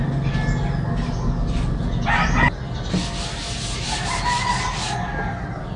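Chalkboard eraser rubbed quickly back and forth across a chalkboard, wiping off chalk letters, about five strokes a second for some two seconds. A brief louder sound comes just before the rubbing, about two seconds in.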